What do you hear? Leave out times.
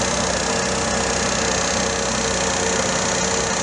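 VW Polo 3 semi-injection petrol engine with single-point Bosch throttle-body injection, idling steadily.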